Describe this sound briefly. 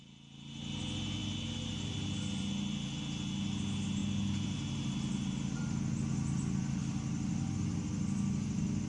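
A broadhead-tipped arrow hits a foam block archery target close by.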